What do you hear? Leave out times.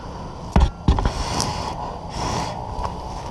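Wood knocking and branches rustling as a climber moves through a tree crown. Several sharp knocks and dull thuds come at irregular intervals.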